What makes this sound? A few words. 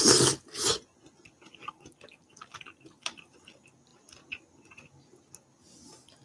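person eating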